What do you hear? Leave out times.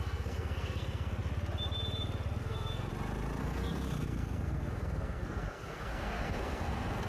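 Honda Wave 110 motorcycle's small single-cylinder four-stroke engine running as it is ridden along the road.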